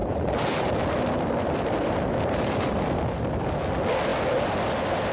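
Strong wind blowing across a phone's microphone, a loud, continuous rushing noise that grows brighter and hissier about two-thirds of the way through.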